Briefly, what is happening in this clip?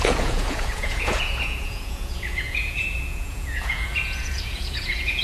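River water splashing around a coracle moving across the river.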